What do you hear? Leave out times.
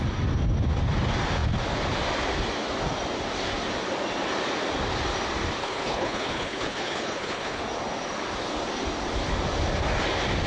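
Boeing 777-300ER's GE90 turbofan engines running at taxi power as the jet rolls slowly.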